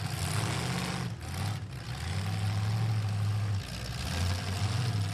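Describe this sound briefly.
Engines of several V8 demolition derby cars running loud and revving in a steady din, dipping briefly a few times.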